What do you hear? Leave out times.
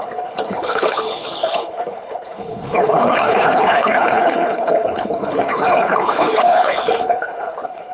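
Scuba diver breathing through a regulator underwater, heard close to the camera: a short hiss on each inhalation.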